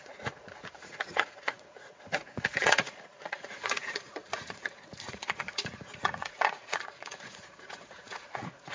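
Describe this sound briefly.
Irregular plastic clicks, knocks and scraping as a heater blower motor and its plastic cover are worked up into the blower housing under a dashboard.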